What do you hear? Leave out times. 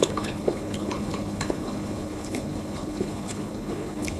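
Close-miked eating of noodle soup and fried tofu: chewing and biting, with many small clicks of a fork and spoon against a glass bowl.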